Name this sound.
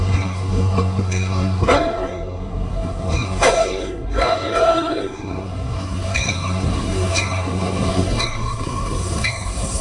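train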